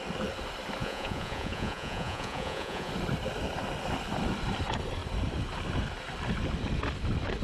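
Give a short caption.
Wind buffeting a chest-mounted GoPro while a mountain bike rolls over rock and dirt trail, with tyre crunch and the rattle and knock of the bike over bumps.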